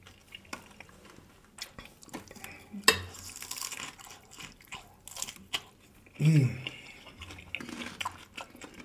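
Close-miked eating: biting and chewing tacos, with a sharp crunch about two and a half seconds in and a fork clicking and scraping on a plate. A short hum of the voice comes about six seconds in.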